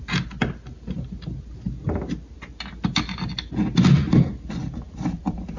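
Hand screwdriver driving screws through an ecobee thermostat's plastic backplate into the wall: scattered small clicks and scrapes of the driver and plastic, with one louder knock about four seconds in.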